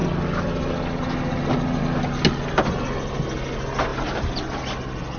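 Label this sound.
boat engine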